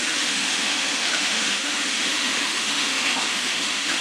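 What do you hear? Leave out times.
Chicken deep-frying in an electric fryer: the oil sizzles steadily with faint crackles.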